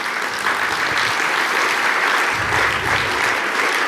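Audience applauding, a large seated crowd clapping steadily.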